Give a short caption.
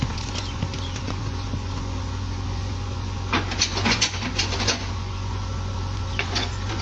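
JCB backhoe loader's diesel engine running steadily while the backhoe digs a trench.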